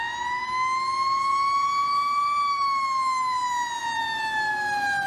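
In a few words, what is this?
siren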